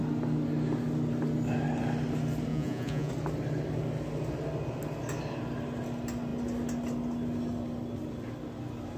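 Wire shopping cart rolling along a hard store floor, its wheels rumbling and the basket giving off scattered rattling clicks, over a steady low hum that drops out about two and a half seconds in and returns a few seconds later.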